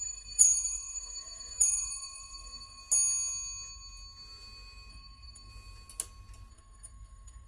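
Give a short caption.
Warmink Dutch 8-day Sallander wall clock striking on its bell.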